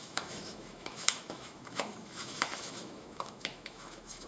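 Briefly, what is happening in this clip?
Folded sheets of 80 g/m² A4 office paper being creased and pressed by hand: faint rustling with many irregular sharp crackles.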